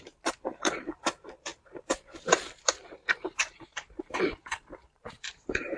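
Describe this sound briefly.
Close-up chewing of grilled sausage in chili oil: wet, irregular lip smacks and mouth clicks as a mouthful is bitten and chewed with the mouth closed.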